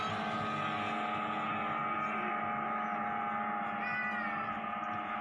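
Outboard motors of racing 14-foot speedboats running flat out in a steady drone that holds one pitch. A short rising-and-falling sound cuts in about three and a half seconds in.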